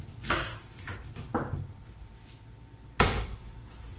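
Large kitchen knife chopping down through a thick talakitok (trevally) steak onto a plastic cutting board: four sharp knocks, the loudest about three seconds in.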